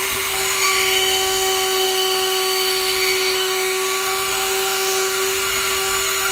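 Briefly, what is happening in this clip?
Electric plunge router starting up and running at speed.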